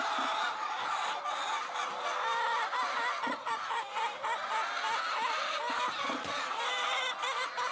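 A flock of hens clucking and chattering together in the coop, a dense continuous cackle of many overlapping birds. A few sharp knocks come as the metal nest boxes are handled, the loudest about three and a half seconds in.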